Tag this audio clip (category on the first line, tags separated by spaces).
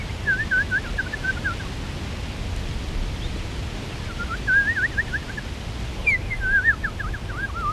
Soundscapes > Nature
ambiance ambience ambient bird birds birdsong field-recording forest nature spring trees wind